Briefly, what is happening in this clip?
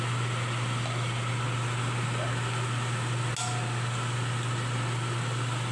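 A steady low mechanical hum.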